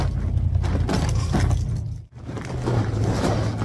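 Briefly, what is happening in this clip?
Footsteps and sharp knocks on an asphalt-shingle surface close to the microphone.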